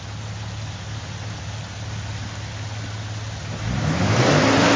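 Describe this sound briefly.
Jeep Wrangler Rubicon's straight-six engine idling.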